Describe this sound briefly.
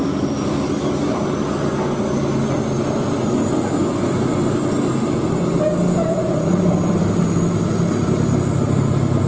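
Hino tractor-trailer's diesel engine running heavily on a steep downhill hairpin, with a thin high whistle over it that slowly rises in pitch. This is the truck's strange-sounding noise on the descent.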